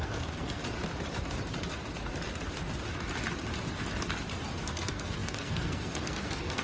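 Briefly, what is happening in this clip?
Lionel 726 Berkshire toy steam locomotives running double-headed with their freight cars on three-rail tubular steel track: a steady clattering rumble of metal wheels on the rails and the engines' motors.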